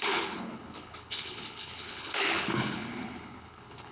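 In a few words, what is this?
servo motor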